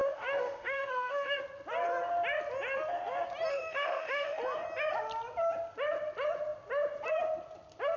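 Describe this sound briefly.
A pack of beagles baying and barking continuously, several voices overlapping, in full cry as they run a rabbit.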